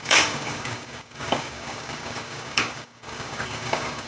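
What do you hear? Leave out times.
Metal fork and knife clinking and scraping against a ceramic plate while cutting a sausage into pieces: irregular sharp clicks.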